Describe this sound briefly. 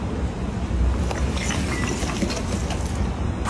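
Steady city street and traffic noise, with a few brief clicks and crackles scattered through it.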